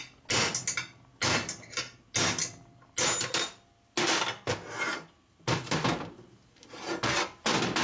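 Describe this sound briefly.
Hammer blows on a punch, driving the old bearing race out of a Harley-Davidson Sportster Ironhead crankcase.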